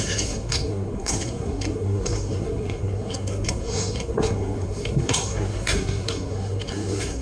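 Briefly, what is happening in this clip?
Metal spatula scraping and clicking on a stainless steel plate as it spreads and presses thick chocolate fudge, in scattered light strokes over a faint steady hum.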